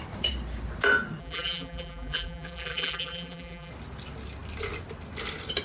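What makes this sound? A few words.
blender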